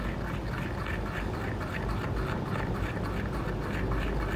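Metal spoon stirring chickpea-flour batter in a glass bowl, scraping through the wet paste in quick, regular strokes about three or four a second.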